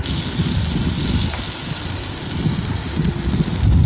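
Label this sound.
griddle sizzle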